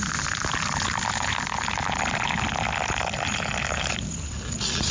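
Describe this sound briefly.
Tea poured from a kettle into a paper cup.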